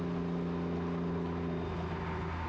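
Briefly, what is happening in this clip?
Motorcycle engine running under way, holding steady revs that change in steps.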